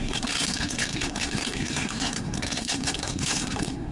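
The plastic wrapper of a trading-card pack crinkling and crackling in gloved hands as it is opened: a dense, irregular run of small crackles. A faint steady hum sits underneath.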